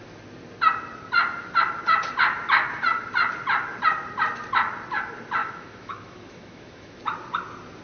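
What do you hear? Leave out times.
A turkey caller imitating a hen turkey's plain yelp.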